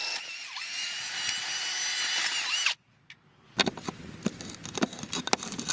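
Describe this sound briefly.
A cordless drill whines steadily.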